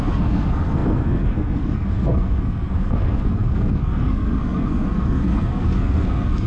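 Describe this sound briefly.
A motorcycle being ridden at a steady speed: the engine running under heavy wind noise on the microphone.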